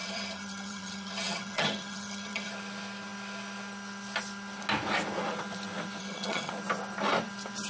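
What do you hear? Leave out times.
Steady electrical hum from the sewer inspection camera system, with scattered clicks and knocks while the camera's push cable is drawn back.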